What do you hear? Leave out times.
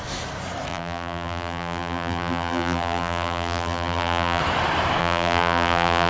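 A road vehicle passing on the street.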